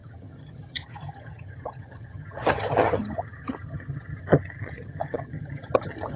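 Water lapping and sloshing against the side of a small boat, with scattered light clicks, a brief rush of noise about two and a half seconds in and one sharp knock a little later.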